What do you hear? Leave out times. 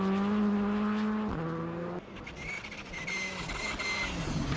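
Rally car engines at full throttle, one after another. The first engine note climbs and holds at high revs.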